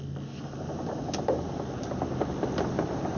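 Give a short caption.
Handling noise from a handheld camera being moved about: a scatter of knocks and clicks.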